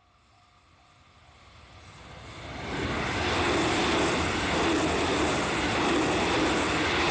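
JR Central 313 series electric train approaching and passing close by: the rumble swells over about three seconds into a loud, steady rush of wheels on rail and motor hum. A level crossing warning bell, ringing about twice a second, is heard at first and is then drowned out by the train.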